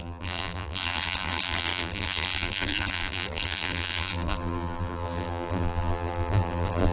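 Metal coffee capsules clinking and rattling against each other as a hand rummages through them in a plastic bowl, for about five seconds, then one sharp click near the end.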